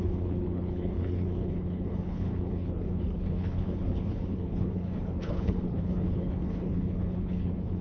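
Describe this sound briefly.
Steady low drone of a running marine engine, an even hum with no change in pitch, with a few faint clicks over it.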